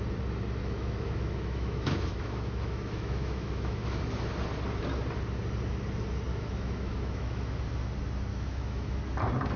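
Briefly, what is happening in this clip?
Takeuchi mini excavator's diesel engine running steadily while it digs out rock and silt and loads a dump truck.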